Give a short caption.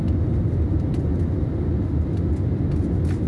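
Airliner's steady low rumble with a faint, slightly wavering hum running through it and a few small clicks.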